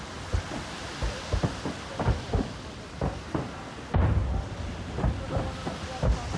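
Japanese aerial firework shells bursting in quick, irregular succession: about a dozen booms, the loudest about four seconds in.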